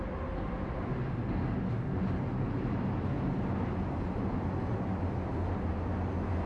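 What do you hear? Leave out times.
Running noise of an 81-740.1 Rusich metro train heard from inside the passenger car in a tunnel: a steady rumble of wheels and running gear.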